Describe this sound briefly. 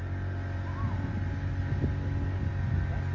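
Side-by-side UTV engine pulling the machine through a deep mud hole, its pitch rising and falling as the throttle is worked.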